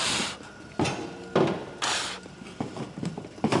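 A car bumper cover being lifted and hung on wall hooks: a few scrapes and rustles of the panel against the hooks and the metal wall, with sharp knocks, the loudest about one and a half to two seconds in.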